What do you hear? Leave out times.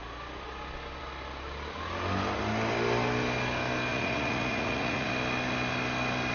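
Homemade 48-volt electric motor on a converted 35 hp Evinrude outboard, running in gear and spinning the propeller on a test stand.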